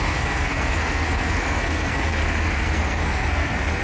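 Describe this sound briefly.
Big-rig diesel engines running with a steady low rumble.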